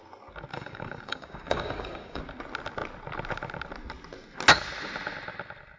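Scuffing and sliding of a floorball goalie shifting across the goal crease on the hall floor, with a few light knocks, then about four and a half seconds in one loud sharp crack of the hollow plastic floorball being struck hard, ringing out in the hall's echo.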